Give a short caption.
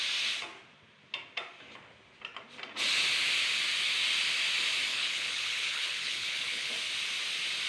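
Stovetop pressure cooker releasing its steam through the vent after the heat is turned off: a steady, loud hiss.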